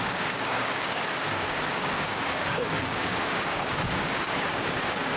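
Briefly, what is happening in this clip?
Steady rain, an even hiss.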